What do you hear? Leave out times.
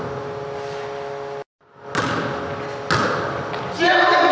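A basketball bouncing on a hardwood gym floor: single bounces, unevenly spaced, each ringing out in the large hall.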